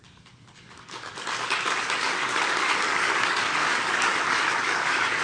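A large audience applauding. It starts about half a second in, swells quickly, then holds as a steady round of clapping.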